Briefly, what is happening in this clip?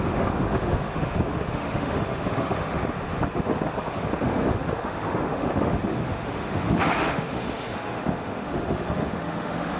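The diesel engine of a 1979 International 3588 2+2 four-wheel-drive tractor running steadily.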